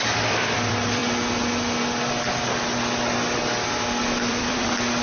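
Steady low electrical hum over a faint hiss, with a few faint clicks near the start and near the end.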